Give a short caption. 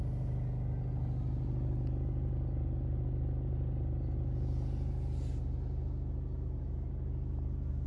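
Mercedes Actros 2545's 12.8-litre straight-six diesel idling steadily in neutral, heard from inside the cab.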